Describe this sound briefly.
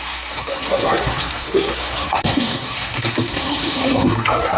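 Kitchen tap running water into a stainless steel colander held over the sink, with a few light knocks.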